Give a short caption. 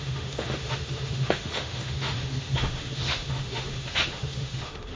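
Wood fire crackling and popping in a woodstove: a steady hiss broken by irregular sharp pops, over a low steady hum.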